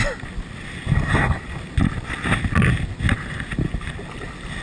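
A few irregular splashes and knocks in shallow river water as a hooked grilse is brought close to be landed; the loudest come about two seconds and about three seconds in.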